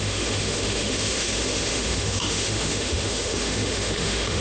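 Ham and bacon sizzling as they fry in a pan: a steady hiss over a low hum, with a single sharp click about halfway through.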